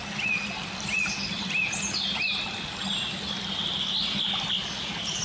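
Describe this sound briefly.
Red-breasted flycatcher singing.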